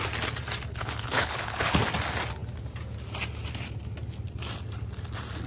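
Rustling and crinkling noise, loudest in the first two and a half seconds, then quieter with a few light clicks, over a steady low hum.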